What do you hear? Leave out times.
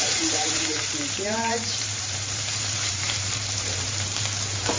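Chopped onions frying in hot mustard oil in a kadhai.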